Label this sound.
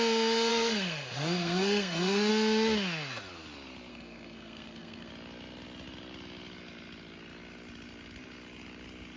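chainsaw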